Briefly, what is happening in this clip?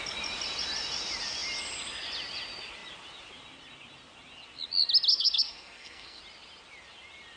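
Birdsong.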